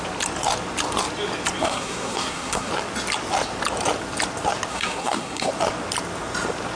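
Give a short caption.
Close, wet chewing and mouth clicks of a man eating chewy seasoned skate, irregular throughout.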